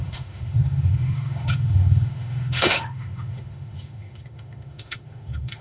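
Clicks and light rattles of a TV power supply board and its wire connectors being handled, with one brief scrape about three seconds in and a quick run of clicks near the end, over a low steady rumble.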